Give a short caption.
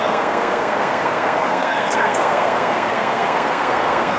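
Open-field outdoor ambience: a steady background hush.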